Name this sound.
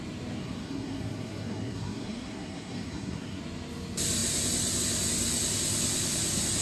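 compressed air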